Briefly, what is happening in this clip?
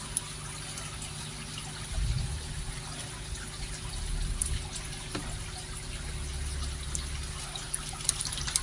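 Water trickling and lightly splashing in a shallow tub of koi fry as hands and a plastic sieve move through it, with a low rumble underneath.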